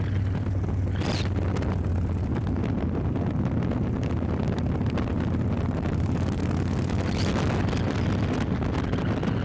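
Victory Highball's V-twin engine running at a steady cruise, half buried under heavy wind buffeting on a handheld phone's microphone, with a couple of brief stronger gusts.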